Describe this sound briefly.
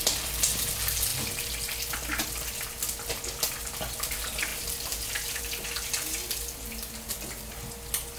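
Duck pieces deep-frying in hot oil in a wok: a steady crackling sizzle with scattered pops, the duck cooked and being lifted out.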